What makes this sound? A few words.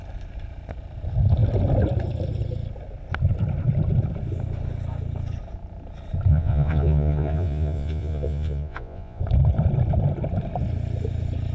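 water flow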